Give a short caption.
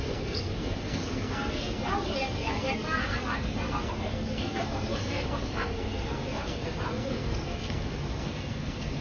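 Ride noise inside an Alstom MOVIA R151 metro car running into a station and slowing to a stop: a steady low rumble from the running gear.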